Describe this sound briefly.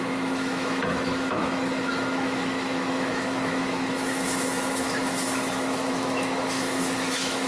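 Grizzly G0602 CNC lathe.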